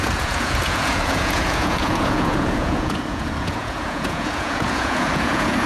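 Road traffic passing close by: the tyre noise of a car swells and fades about two seconds in, and another builds toward the end.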